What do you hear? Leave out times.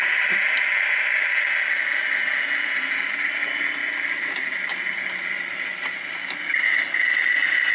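HO scale model diesel locomotives running slowly along the track: a steady high-pitched whir with faint clicks.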